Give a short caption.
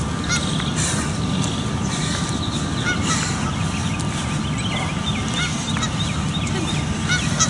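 Birds calling outdoors, short chirps scattered through the whole stretch, over a steady low rumble.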